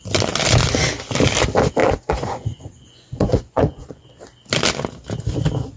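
A deck of tarot cards being shuffled by hand: irregular bursts of cards rustling and snapping against each other, the longest lasting about two seconds from near the start, then shorter snaps and clicks with brief pauses between.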